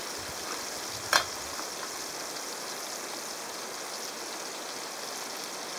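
Trout sizzling steadily in a frying pan on a camp stove, with one sharp clack about a second in.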